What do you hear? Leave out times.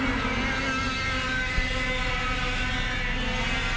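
A pack of 100cc two-stroke kart engines running at high revs on track, several engine notes overlapping, their pitches shifting slowly as the karts go past.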